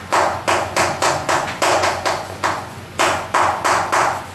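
Chalk writing on a blackboard: a quick series of sharp chalk strokes and taps, about three a second, each fading away quickly, with a brief pause a little past halfway.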